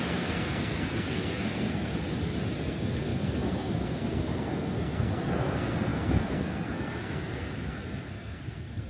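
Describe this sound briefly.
Ocean surf.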